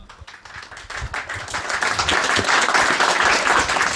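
Audience applauding, the clapping building over the first two seconds and then holding steady.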